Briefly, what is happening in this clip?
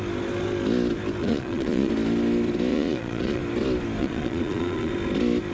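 KTM 300 XC two-stroke dirt bike engine running under load, its revs rising and falling again and again as the throttle is worked.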